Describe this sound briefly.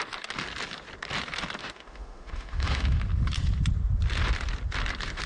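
A green plastic tarpaulin and a large clear plastic sheet crinkling and rustling with sharp crackles as they are lifted, shaken out and spread into a pit.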